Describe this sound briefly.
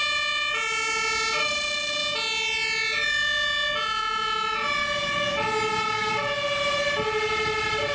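Fire engines' diesel engines running as the trucks drive past.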